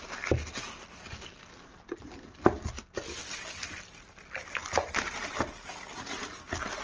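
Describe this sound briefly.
Plastic wrapping crinkling and rustling as it is snipped with scissors and pulled off frying pans, with scattered clicks and light knocks.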